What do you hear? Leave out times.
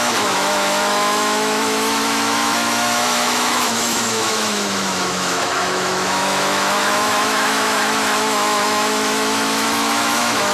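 Racing car engine heard from inside the car at sustained high revs under hard driving.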